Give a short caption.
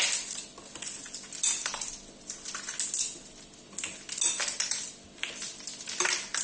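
Hand squeezing and mixing soft butter and cheese in a glass bowl.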